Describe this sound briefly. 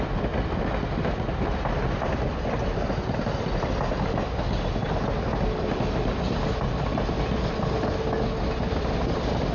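Steam excursion train's passenger cars rolling past close by, their wheels clicking over the rail joints.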